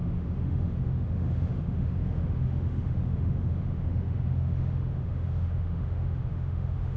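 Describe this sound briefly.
Steady low rumble of a cruise ship under way, with wind buffeting the microphone.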